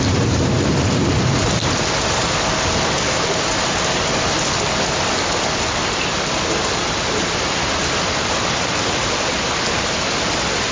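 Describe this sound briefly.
Heavy summer monsoon rain pouring steadily onto leaves and foliage.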